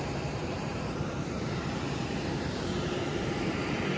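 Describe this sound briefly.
Steady, loud jet-airliner noise on an airport apron, cutting in suddenly: the engines or auxiliary power unit of parked aircraft running.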